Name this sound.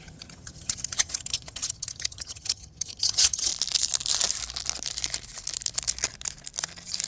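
foil wrapper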